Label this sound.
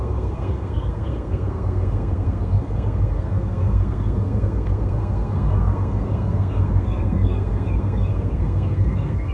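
bird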